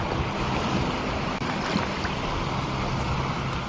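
A small trout stream running steadily, with a low rumble of wind on the microphone.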